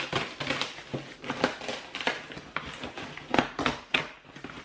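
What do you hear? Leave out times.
Paper and cardboard packaging being torn open and handled: irregular rustling, tearing and crinkling with sharp crackles.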